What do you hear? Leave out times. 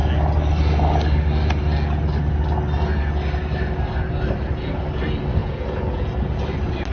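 A motor vehicle engine running steadily with a low rumble, over background voices.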